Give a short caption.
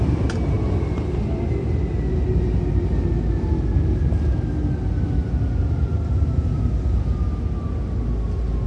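Tokyu 8500 series train with Hitachi traction motors, heard from inside the car.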